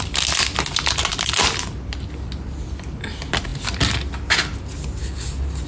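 Foil trading-card booster pack wrapper crinkling and being torn open, with a loud rip about one and a half seconds in. After that, quieter rustles and a few soft clicks as the cards are slid out of the wrapper and handled.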